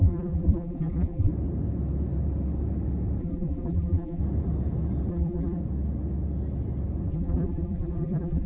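Steady low rumble of jet engines and rushing air heard inside the cabin of an Airbus A320-family airliner climbing after takeoff.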